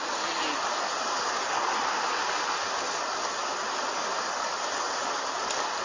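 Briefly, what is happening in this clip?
Steady rush of fast-flowing floodwater pouring through a desert wash, with a couple of brief knocks.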